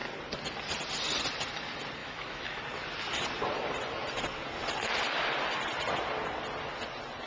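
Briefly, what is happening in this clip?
Ice-rink hockey sounds: skate blades scraping the ice in bursts of hiss, with sticks and pucks clacking in many short sharp clicks over a steady background noise.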